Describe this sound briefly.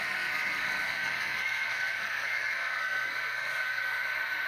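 HO scale sound-equipped diesel locomotives, a Walthers NS GP60 and an Atlas NS B40-8 with Tsunami sound decoders, running under power: recorded diesel engine sound from their small on-board speakers, mixed with the whine of the models' motors and gears.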